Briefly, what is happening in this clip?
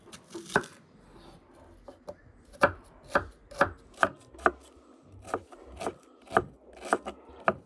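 Large kitchen knife chopping on a wooden cutting board.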